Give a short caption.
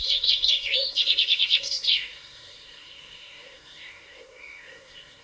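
Birds singing.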